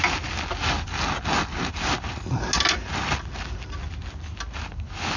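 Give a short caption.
Handling noise from a hand and a steel wrench working under a golf car's oil pan: rubbing and scraping, with a few short metallic clicks.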